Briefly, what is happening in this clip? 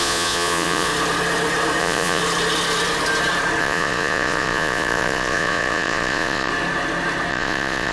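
Brick-cutting machine's belt-driven circular saw blade running steadily with a constant whine while it slices clay bricks into thin cladding strips.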